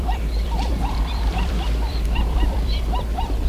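Waterbirds at a waterhole calling in a fast series of short, goose-like honks, several a second, over a steady low rumble of wind on the microphone.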